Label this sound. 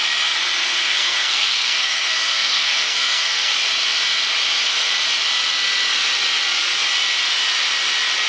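sheep shears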